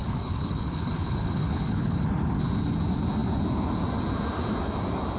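Boeing 737-800 jet engines at taxi power: a steady low rumble with a thin, steady high whine above it.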